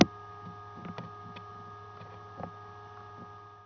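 Steady electrical mains hum with several faint steady whining tones above it, broken by one sharp click about a quarter second in and a few fainter clicks and knocks; it fades out at the end.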